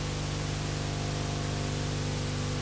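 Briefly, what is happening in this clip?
Steady electrical mains hum with several overtones under a constant hiss, and nothing else: the empty sound track of a silent home-movie transfer.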